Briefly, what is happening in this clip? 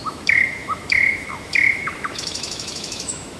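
A songbird singing at night.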